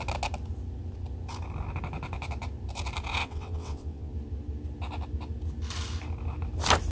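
Felt-tip permanent marker drawing on paper: short, soft scratchy strokes. Near the end, a louder rustle of paper being handled.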